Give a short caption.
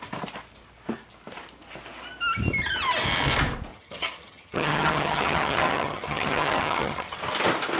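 Handling knocks and a short falling squeak.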